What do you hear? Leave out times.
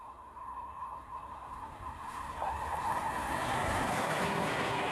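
A high-speed express passenger train approaching and passing close by at speed.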